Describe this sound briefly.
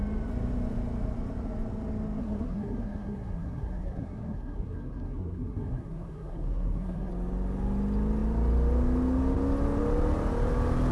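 A 1966 TVR Grantura's 3.9-litre V8 engine, with a manual gearbox, driving along.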